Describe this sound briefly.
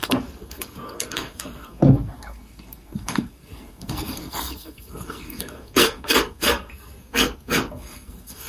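WWScenics Detailer static grass applicator running, a rapid, even clatter of clicks as it shakes 6mm static grass fibres out through its smallest cap.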